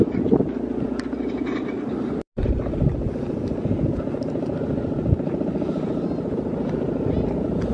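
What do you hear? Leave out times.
The guangan, the bamboo-bow hummer strung across the top of a big Balinese bebean kite, droning in the wind.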